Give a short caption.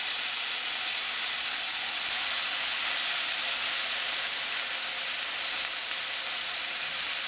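Bacon strips frying on a hot electric nonstick griddle beside shredded hash browns, with a steady high sizzle.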